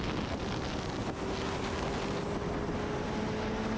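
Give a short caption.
Kawasaki Ninja ZX-10R inline-four engine heard under heavy wind rush on the microphone at highway speed.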